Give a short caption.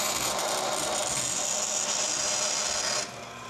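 Vertical bandsaw cutting aluminum sheet: a steady rasping hiss of the blade in the metal over the saw motor's hum.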